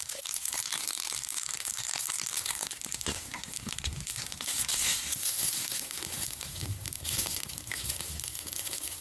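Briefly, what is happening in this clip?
Dry brush and grass catching fire and crackling as it burns, with rustling of dry stalks.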